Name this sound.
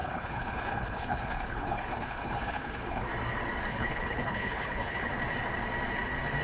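stand mixer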